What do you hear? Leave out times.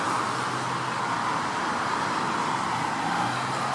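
Steady background noise with a faint low hum underneath and no distinct events.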